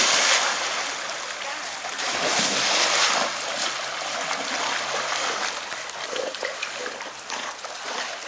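Black Labrador retrievers splashing into a creek pool and swimming out after a thrown toy, over the steady rush of the creek's running water. The splashing is loudest right at the start and again about two and a half to three and a half seconds in.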